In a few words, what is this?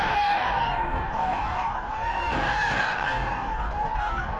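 tire squeal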